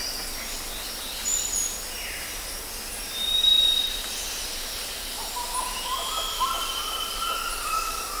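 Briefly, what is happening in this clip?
Rainforest birds calling over a steady high insect drone.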